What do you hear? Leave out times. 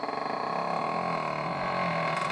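An engine or motor running steadily.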